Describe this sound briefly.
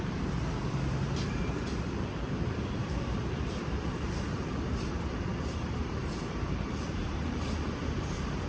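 Steady low rumble of road traffic with the general din of a busy station, no clear single source.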